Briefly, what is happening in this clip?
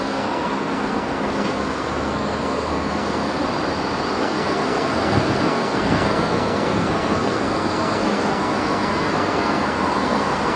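Several Liebherr articulated dump trucks driving over rough ground, their engines running steadily and growing slowly louder as they approach.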